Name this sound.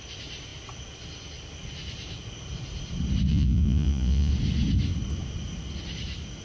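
insects, thunder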